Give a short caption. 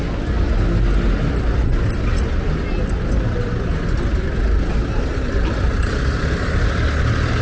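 Outdoor city ambience.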